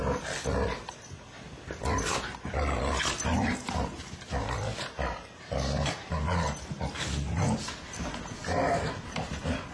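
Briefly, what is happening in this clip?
A Shiba Inu and an Akita play-fighting: a rapid, irregular run of short dog vocalisations that goes on without a break.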